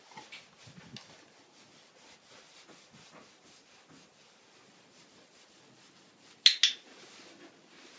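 Saddle tack being fitted on a horse: faint rubbing and small clicks of the saddle and girth being handled, with two sharp clacks in quick succession about six and a half seconds in.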